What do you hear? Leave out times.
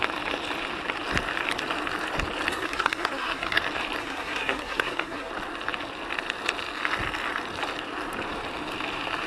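Mountain bike rolling over a gravel trail: a steady rough noise of tyres on loose stones.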